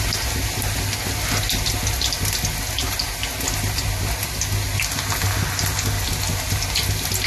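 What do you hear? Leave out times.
Soya chunk and besan batter pakoras deep-frying in hot oil in a kadhai: a steady sizzle with many small crackling pops.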